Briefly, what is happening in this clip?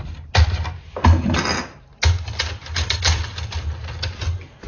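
Irregular clicks and clatter of LEGO Technic plastic parts as the truck's bodywork is handled and pressed onto the chassis.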